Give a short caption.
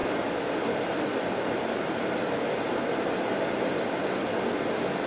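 Bench lathe spinning a buff loaded with white polishing compound, with a ring held against it, under a running dust-collector hood: a steady, even rushing noise.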